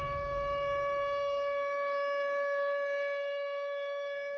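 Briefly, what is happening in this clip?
Air-raid siren sounding an alert, holding one steady tone.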